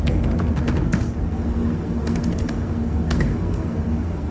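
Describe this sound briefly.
Computer keyboard being typed on in short, irregular runs of keystrokes with brief pauses between them, soft and clicky, over a faint steady low hum.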